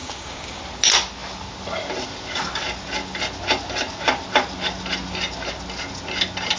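A hand ratchet clicking at about three clicks a second as an 18 mm brake caliper bracket bolt is backed out, after one sharp metallic click about half a second in.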